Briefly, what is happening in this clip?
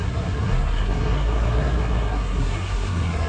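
Porsche 718 Boxster engine accelerating and revving through several drive-bys, its pitch climbing and dropping with each pass.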